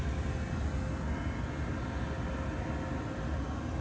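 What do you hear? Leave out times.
Steady rush of air past the canopy, heard inside the cockpit of a Twin Astir two-seat glider in flight, with a low rumble underneath.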